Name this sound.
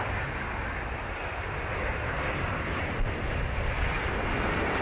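jet airliner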